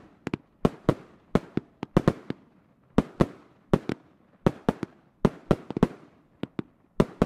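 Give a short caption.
Firework battery cakes firing.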